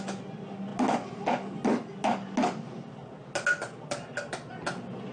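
Sharp taps in quick runs of about two to three a second, the loudest a run of five about half a second in, over a steady low hum.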